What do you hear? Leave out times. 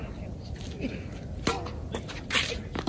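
Tennis balls being struck by rackets and bouncing on the court during a rally: a few sharp pops.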